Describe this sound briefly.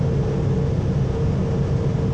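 Steady low rumble of a city bus's engine and cabin heard from inside.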